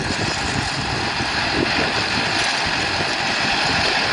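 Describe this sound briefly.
Farm tractor engine running steadily under load as it pulls a seven-row sugar beet hoe through the crop rows, with wind buffeting the microphone.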